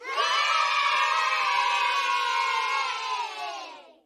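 A crowd of voices cheering and shouting together, fading out in the last second.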